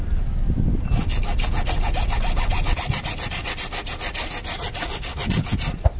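Hand hacksaw cutting through a plumbing pipe with quick, steady back-and-forth strokes.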